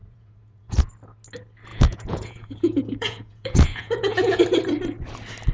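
Boston terrier–chihuahua mix nosing and snuffling right against a laptop's built-in microphone: several knocks as its snout bumps the computer, with snuffling noises between them.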